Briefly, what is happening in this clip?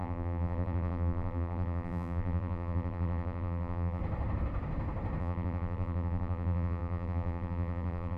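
Inside a JR Hokkaido 721-series 4000 subseries electric train car (Toshiba GTO inverter) running between stations: steady rumble of wheels on rail and running gear.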